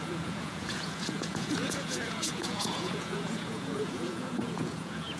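A run of short, sharp clicks and knocks about a second to two and a half seconds in, with one more near the end, over a low steady hum.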